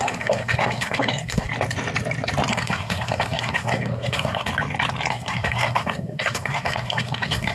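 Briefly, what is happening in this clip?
A dog eating wet, mushy slop of chicken, rice, fruit, vegetables and lentils from a plastic tub: a busy run of wet lapping, smacking and chewing.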